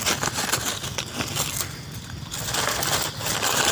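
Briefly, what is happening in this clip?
Dry grass and fallen leaves rustling and crackling as they are pushed aside by hand and knife to clear around a wild mushroom, in three bursts of handling.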